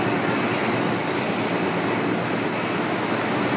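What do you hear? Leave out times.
Steady clatter and rumble of a poultry-processing line.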